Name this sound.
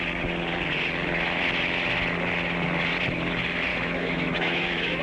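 helicopter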